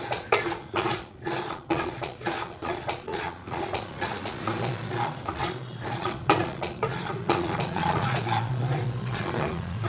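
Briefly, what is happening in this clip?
A wooden spoon stirs and scrapes rice flour being dry-roasted in a metal pan, an irregular run of scrapes and light knocks against the pan.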